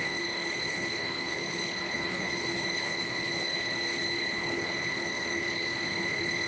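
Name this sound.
turboprop engine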